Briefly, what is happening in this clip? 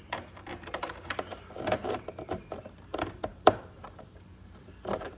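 Irregular clicks, taps and scrapes of a metal tool and hands working against the plastic panels and parts of a scooter's battery compartment, fishing for a dropped screw.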